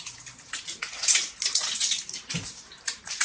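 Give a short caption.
Half a lemon squeezed by hand over raw lamb shanks: a run of short wet squelches and crackles, with juice dripping onto the meat.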